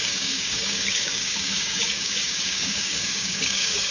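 Kitchen faucet running steadily into a stainless steel sink, the stream splashing over a hand and onto knives at the drain.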